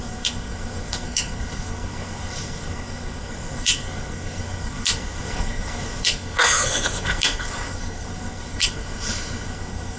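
About eight sharp clicks, spaced irregularly, with a short rustle about six and a half seconds in.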